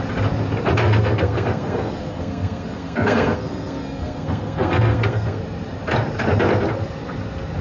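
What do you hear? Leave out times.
Used Volvo EC210 crawler excavator working its boom, arm and bucket. The diesel engine runs throughout and its note swells under load.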